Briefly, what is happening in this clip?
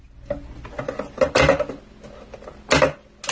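Irregular clicks, snaps and short scrapes as retaining tabs are pulled one by one out of a picture frame, with a faint steady hum beneath.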